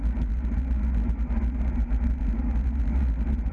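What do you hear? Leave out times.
Steady loud wind rumble on the microphone of a camera riding on a racing bicycle at speed.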